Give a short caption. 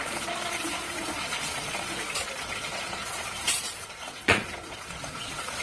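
Chopped tomatoes, green chillies and onions sizzling in hot oil in an aluminium pot, with a few sharp knocks.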